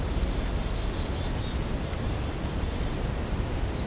Fruitvale, BC, Canada - McLeod Road Fruitvale BC March